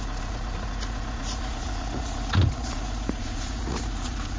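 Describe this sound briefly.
A car engine idling steadily as a low hum, while the steel links of a snow chain are unhooked and pulled off the tyre with scattered metallic clicks, clinks and scrapes.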